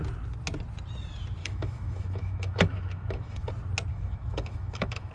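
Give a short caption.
Flathead screwdriver tightening a hose clamp on an engine's intake air boot.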